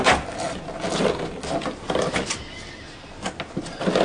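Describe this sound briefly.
Havanese puppies playing in a plastic ball pit: irregular bursts of plastic balls clattering and rustling as they move, with high puppy whines and yips.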